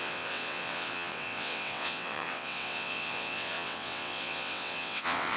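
Outdoor ambience: a steady hiss with a thin, steady high-pitched tone and a couple of faint clicks. About five seconds in it changes abruptly to a louder hiss.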